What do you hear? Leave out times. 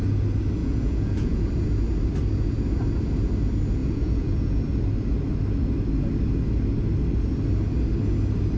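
Airliner cabin noise during the landing approach: a steady low rumble of jet engines and airflow, with a faint high whine above it.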